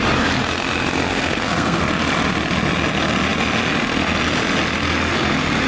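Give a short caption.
A pack of Honda-engined quarter midget race cars running at speed on an oval track, their small single-cylinder four-stroke engines blending into one steady drone.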